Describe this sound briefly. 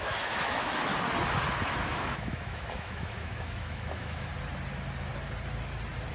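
City street traffic noise.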